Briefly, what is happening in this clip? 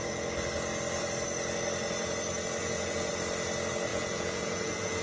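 A machine running steadily, a constant mechanical drone with several fixed tones.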